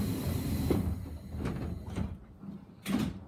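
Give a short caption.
Yamaman Yukarigaoka Line people-mover car standing with its doors working.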